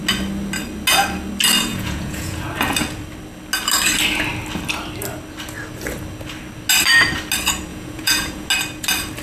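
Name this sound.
spoon and plate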